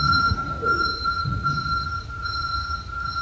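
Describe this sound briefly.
2006 JLG E450AJ electric articulating boom lift in operation: a steady high-pitched warning tone, with quicker pulsing tones above it, sounds the whole time.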